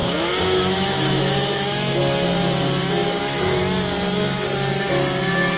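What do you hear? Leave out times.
Stihl two-stroke chainsaw cutting into soft cedar.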